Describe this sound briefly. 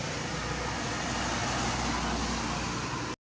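A motor vehicle's engine running close by: a steady rushing noise over a low hum.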